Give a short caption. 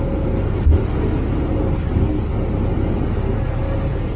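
Large passenger ferry under way: a steady low rumble from its engines and the churning water, with a faint steady hum and a few short low thumps.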